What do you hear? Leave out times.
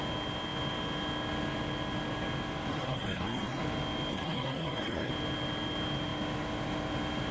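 Helicopter turbine engine and rotor running steadily, heard loud from inside the cabin with the door open: a dense rushing noise with a steady high whine over it. The balance of the noise changes abruptly a few times.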